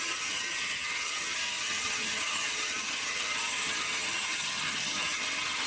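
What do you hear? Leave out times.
Angle grinder's abrasive disc cutting into 3 mm steel plate: a steady, loud, harsh whine of the disc biting the metal.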